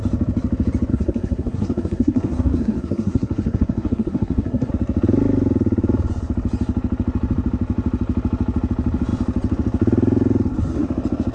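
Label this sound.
dirt bike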